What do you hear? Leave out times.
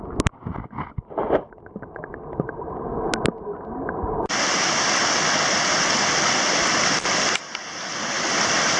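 Rushing mountain torrent.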